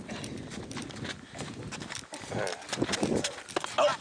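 Footsteps on gravelly dirt ground, irregular short clicks with a couple of sharper ones near the end, over faint murmured voices.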